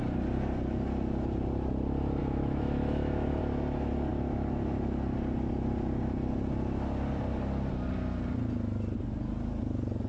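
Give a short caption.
ATV engine running steadily while riding along a dirt trail.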